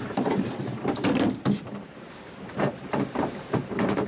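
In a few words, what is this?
boat hull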